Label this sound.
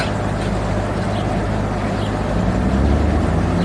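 diesel engine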